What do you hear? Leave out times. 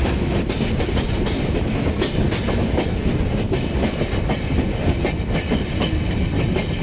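Passenger express train running along the track: a loud, steady rumble of wheels on rails with clickety-clack.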